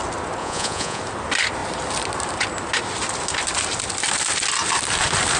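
Dry grass and twigs crunching and crackling as they are handled, with a sharp snap about one and a half seconds in and a denser run of crunching and snapping in the second half.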